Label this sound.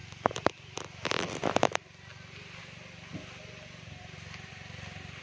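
outdoor ambience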